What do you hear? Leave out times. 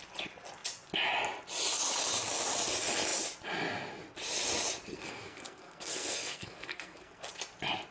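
A man slurping spicy instant ramen noodles in repeated noisy pulls.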